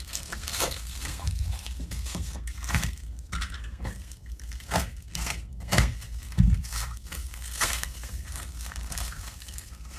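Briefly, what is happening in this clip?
Cardboard and clear plastic packaging being torn and pulled off a curtain track's splice joints, with repeated ripping and crinkling and a few dull knocks.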